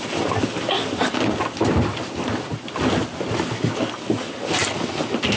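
Bedding and pillow rustling irregularly as a boy tosses and turns in bed, with a few short huffs and grunts.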